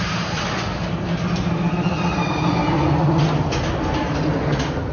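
A motorized sectional garage door closing: the opener motor drones steadily while the door panels roll down their tracks, with faint clicks along the way.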